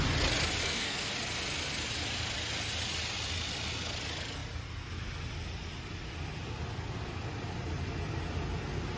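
Mark VII car wash heard from inside the car: a loud hiss of water and foam spraying against the body and windows, which cuts off about three and a half to four and a half seconds in, over a steady low rumble.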